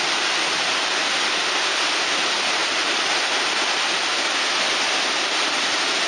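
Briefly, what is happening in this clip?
Steady rushing of water falling at a concrete river dam, an even, unbroken noise.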